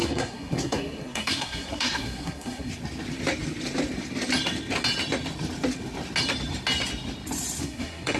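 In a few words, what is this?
train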